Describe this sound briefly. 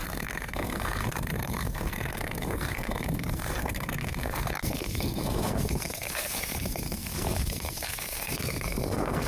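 Nordic skate blades gliding and scraping over frost-covered lake ice.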